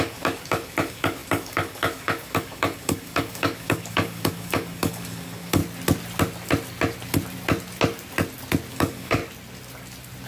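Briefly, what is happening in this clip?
Machete blade chopping fermented coconut husk fibre against a wooden block, shredding it into cocopeat.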